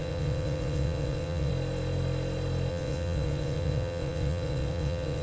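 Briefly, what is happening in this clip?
Steady low electric hum with a slight even pulse and a faint high-pitched whine above it, unchanging throughout.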